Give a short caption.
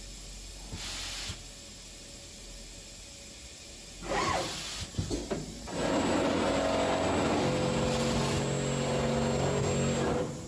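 Morbidelli Powerflex S through-feed drilling machine at work: a steady mechanical hum with short hisses of compressed air from its pneumatic units.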